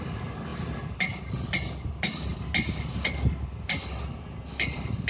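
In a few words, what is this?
hammer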